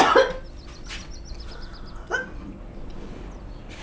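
A woman gagging and coughing: one loud retch about a quarter of a second in, and a weaker one about two seconds later.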